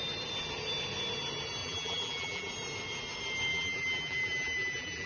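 Turbolekt 333 gas-turbine generator running: a steady rushing noise with two high whines that slowly fall in pitch, the turbine's speed dropping.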